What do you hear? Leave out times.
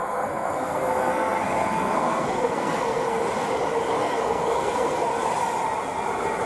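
Greater Anglia electric multiple unit running past a station platform: a steady, loud rush of wheel-on-rail noise with a humming tone.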